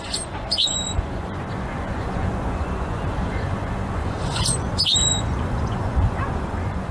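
Male Brewer's blackbird giving short, sharp, squeaky notes in three brief bursts, about half a second in, about four and a half seconds in and at the end, each a pair of notes ending in a thin whistle. A steady low rumble runs underneath.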